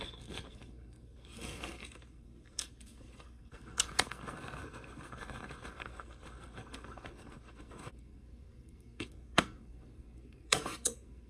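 Shredded cheese poured from a plastic bag into a skillet of cream sauce, the bag rustling. A few sharp clicks of a metal spoon against the pan as the cheese is stirred in.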